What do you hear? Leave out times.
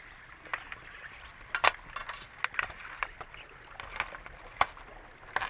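Underwater hockey play heard through an underwater camera.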